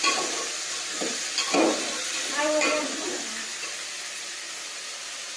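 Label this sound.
hiss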